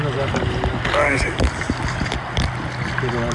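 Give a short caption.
Voices talking over the steady rush of a flowing river, with a few sharp knocks.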